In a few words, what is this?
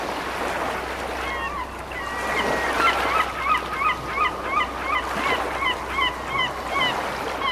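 seagull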